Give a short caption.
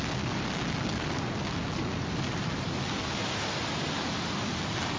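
Explosives blast at a tunnel rock face, heard as a steady rushing rumble of blast noise and sweeping dust.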